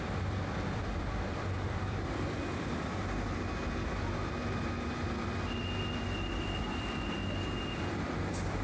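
London Underground Central Line 1992-stock train standing at the platform with its doors open: a steady low hum and rumble from its running equipment under the platform's echoing background noise. A thin high tone holds for about two seconds partway through.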